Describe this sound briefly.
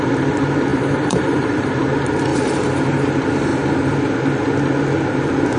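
Steady electrical hum from workbench equipment.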